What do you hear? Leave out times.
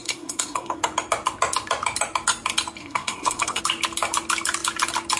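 Eggs being beaten with a utensil in a glass Pyrex measuring cup.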